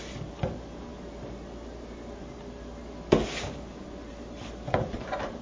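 A cat climbing into a cardboard box: a cardboard thump a little over three seconds in, the loudest sound, then a couple of lighter knocks and scrapes as it moves about inside the box.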